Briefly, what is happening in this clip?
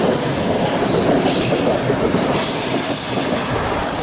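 Double-deck regional passenger train running past on curved track.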